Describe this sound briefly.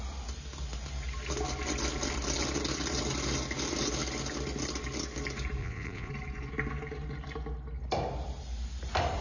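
Porcelain stall urinal flushing.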